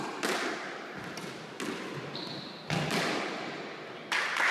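Squash ball smacking against rackets and the court walls, about four sharp hits with an echo off the enclosed walls. Near the end, clapping and voices break out.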